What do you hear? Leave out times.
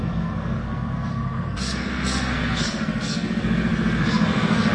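Four-wheel drive being driven along a dirt bush track: engine running steadily with tyre noise on the gravel and dirt.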